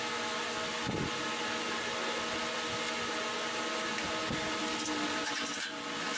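Knocks, then clinks and rattles as parts are handled in a compact tractor's open engine bay, over a steady mechanical hum. A knock comes early, a lighter one a little before the middle, and the clinking clusters in the last couple of seconds.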